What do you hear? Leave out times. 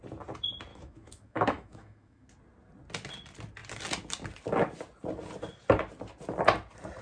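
Tarot cards shuffled and handled by hand: bursts of quick papery slaps and flicks with short pauses between.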